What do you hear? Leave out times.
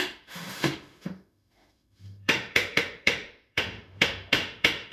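A spoon tapped again and again against the rim of a blender jar to knock peanut butter off into the shake.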